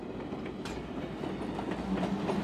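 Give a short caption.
Steam locomotive's chime whistle sounding in long blasts, several tones at once.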